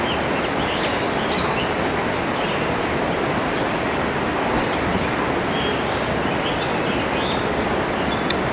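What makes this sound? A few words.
ambience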